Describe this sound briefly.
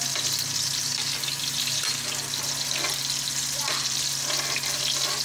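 Chopped vegetables sizzling in a hot nonstick frying pan as a metal spoon stirs them.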